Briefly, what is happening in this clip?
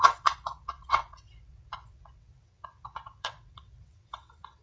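Calico cat licking and chewing soft flan from a small cup.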